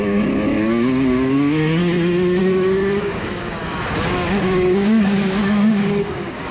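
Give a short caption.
Yamaha YZ125 single-cylinder two-stroke motocross bike being ridden hard, the engine revving up and falling back again and again as the throttle opens and closes through the gears.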